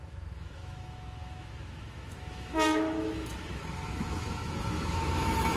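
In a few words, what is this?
train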